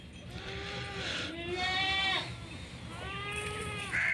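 Goats bleating, several long wavering calls one after another, with a short harsh bird caw near the end.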